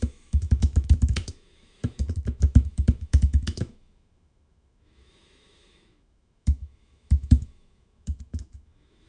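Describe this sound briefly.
Typing on a computer keyboard.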